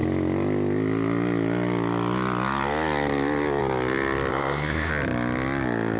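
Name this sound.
motorcycle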